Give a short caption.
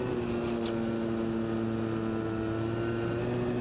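Engine and propeller of a radio-controlled scale de Havilland Tiger Moth running in flight, heard from on board as a steady drone.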